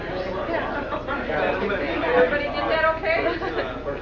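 Several people talking at once: room chatter with overlapping voices.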